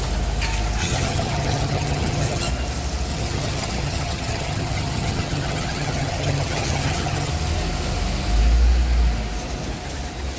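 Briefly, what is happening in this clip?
Low rumble of city outdoor background noise, swelling louder several times, with a faint steady hum.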